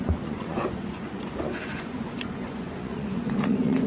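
Adult goat licking and nibbling at a hand: a few faint, short clicks and mouth noises over a steady low background noise.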